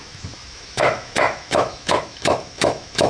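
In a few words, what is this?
chopping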